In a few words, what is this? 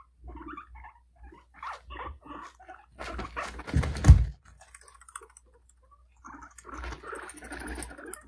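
guinea pig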